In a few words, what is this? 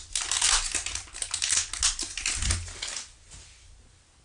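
card pack wrapper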